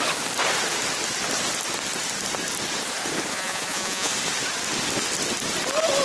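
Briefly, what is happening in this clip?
Heavy rain and spray from wet tarmac as a bicycle rides through a downpour, a steady hiss of rain and tyre spray.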